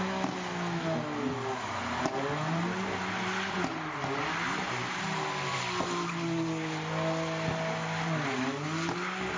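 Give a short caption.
A drifting car's engine held at high revs, its pitch dipping and climbing back several times, with tyres screeching continuously.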